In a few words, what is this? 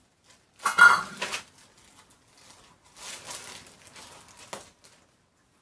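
plastic bag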